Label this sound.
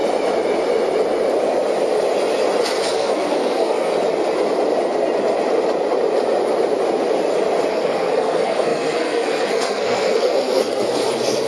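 steam train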